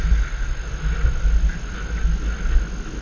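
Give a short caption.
Wind rumbling on an action camera's microphone during a ski run down a groomed piste, with the hiss of skis sliding and carving over packed snow.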